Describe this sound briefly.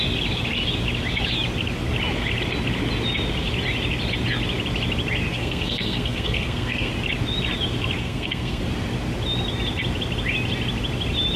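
Wild birds chirping and singing continuously in fast trills and short repeated calls, over a faint steady low hum.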